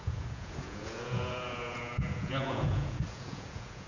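A man's drawn-out call, held for over a second, with dull thumps of bare feet stepping and stamping on a wooden sports-hall floor as a group of karateka moves through stances; the sharpest thump comes about two seconds in.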